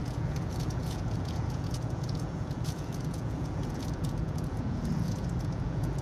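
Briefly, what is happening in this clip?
A road vehicle being driven.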